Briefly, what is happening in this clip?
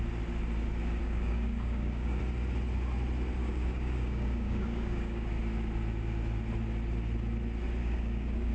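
Outrigger fishing boat's inboard engine running steadily, a loud low drone, with a hiss of wind and water above it.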